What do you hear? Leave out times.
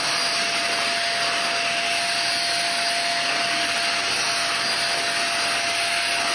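A corded 600 W 2-in-1 upright stick vacuum cleaner switches on and runs steadily as its floor head is pushed over a shaggy rug. The rush of air carries a thin, steady whine.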